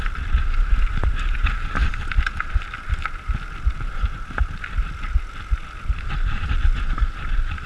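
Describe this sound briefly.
Nukeproof Mega TR mountain bike riding down a dirt forest trail: steady tyre rumble and bike rattle over the ground, with sharp knocks from bumps.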